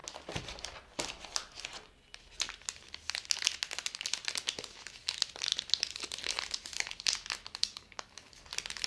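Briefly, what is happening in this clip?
Cadbury Dairy Milk Silk bar's wrapper being torn open and its aluminium foil inner wrap unfolded by hand: dense, irregular crinkling and tearing of wrapper film and foil, coming in louder spells.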